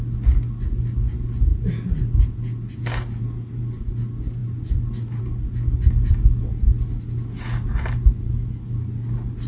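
Marker nib rubbing across stamped cardstock in many short, light coloring strokes, scratchy and intermittent, over a steady low hum.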